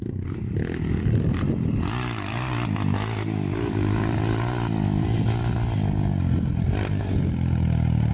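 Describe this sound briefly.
Kawasaki KLX dirt bike's single-cylinder four-stroke engine, bored up to 170cc, running hard under throttle with revs rising and falling through the gears.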